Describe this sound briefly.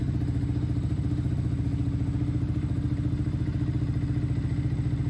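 A 2015 Yamaha MT125's 125 cc single-cylinder four-stroke engine idling steadily through a full Akrapovic exhaust.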